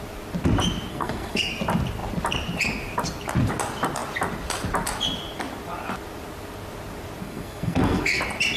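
Table tennis rally: the plastic ball clicks sharply off the paddles and table in quick runs, the hardest hits about half a second in and again near the end. Short high squeaks from players' shoes on the court floor come in between the hits.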